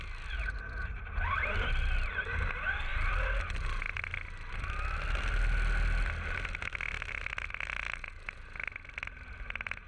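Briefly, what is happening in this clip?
Traxxas RC car driving on pavement, heard from a camera mounted on the car: its motor whines in gliding tones that rise and fall as it speeds up and slows down, over a steady low rumble of tyres and wind.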